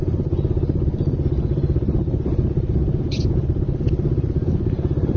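Small motorcycle engine running steadily while riding, heard from the rider's seat, with rapid even exhaust pulses.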